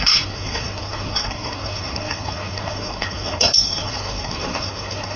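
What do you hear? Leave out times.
Wooden spoon stirring thick curry in a clay pot.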